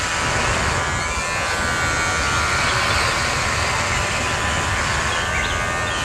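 Electric hair clippers running with a steady buzz as they shave through long hair.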